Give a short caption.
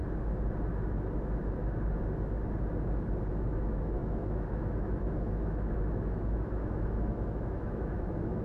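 Steady tyre and road noise heard inside a car's cabin, cruising at constant speed on an expressway.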